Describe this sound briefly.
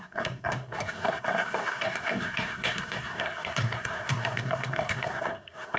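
Stainless wire whisk beating a thin fritter batter in a glass bowl: fast, uneven clicking of the wires against the glass with a wet swishing.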